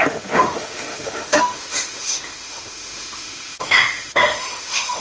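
A utensil stirring sauteing vegetables in a metal pot, clinking and knocking against it: a string of separate clinks, several with a short ringing tone, the two loudest knocks close together about four seconds in.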